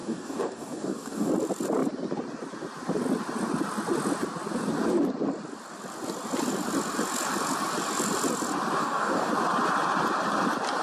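Gusty wind buffeting the microphone: an uneven rumble that comes and goes in short gusts. It settles into a steadier rushing noise over the last few seconds.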